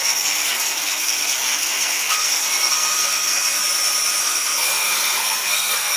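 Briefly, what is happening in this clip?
Large bandsaw running and ripping a bark-covered log lengthwise, a steady mechanical cutting sound with a high whine.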